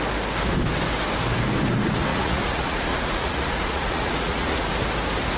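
Steady rain falling, a dense even hiss, with two brief low thumps about a half and one and a half seconds in.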